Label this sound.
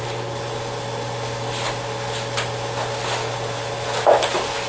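handling noise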